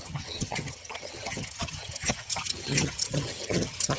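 Running footsteps on a dirt trail, a steady rhythm of about three footfalls a second.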